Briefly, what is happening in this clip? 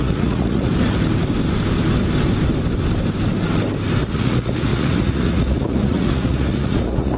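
Truck engine idling steadily, an even low hum that holds without change.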